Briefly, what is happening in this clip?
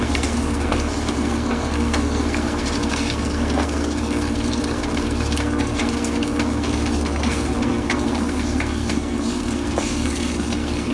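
Onion and mushroom gravy simmering in a skillet, with faint scattered pops and light strokes of a wooden spoon stirring it, over a steady low hum.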